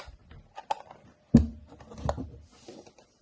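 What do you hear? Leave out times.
Light, irregular clicks and taps from handling multimeter test probes and the meter on a workbench.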